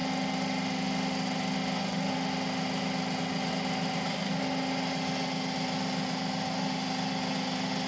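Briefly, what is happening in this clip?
Electric egg-breaking machine running, its motor-driven drum giving a steady loud hum.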